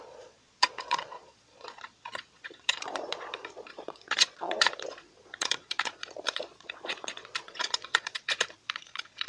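Hard plastic fold-out toy playset being handled and folded shut by hand: irregular small clicks, taps and scrapes of plastic parts knocking together.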